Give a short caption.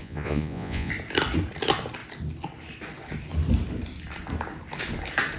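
Cats eating from ceramic bowls: faint, irregular chewing and crunching with small clicks, in clusters and pauses.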